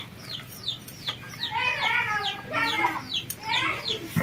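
Chickens clucking, with a run of short, high, falling chirps several times a second and louder clucking calls about two and three seconds in.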